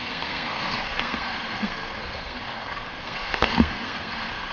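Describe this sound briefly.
Rushing, splashing whitewater of a rapid heard from the kayak's deck, with paddle blades dipping into the water.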